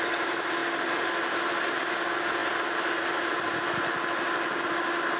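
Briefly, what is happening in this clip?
Monarch Model K metal lathe taking a cleanup cut with a carbide insert on the steel flange of a table saw arbor, removing runout: a steady, even-pitched machining sound that holds throughout.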